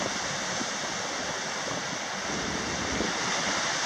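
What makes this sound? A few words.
ocean surf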